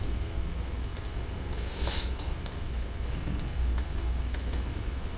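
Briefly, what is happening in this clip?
Computer mouse clicks, a few scattered single and double clicks, over a steady low hum on the microphone.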